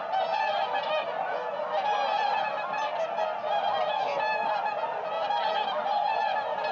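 A flock of swans calling: many overlapping honking calls form a continuous, dense chorus with no pauses.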